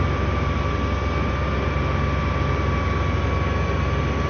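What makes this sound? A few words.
machine hum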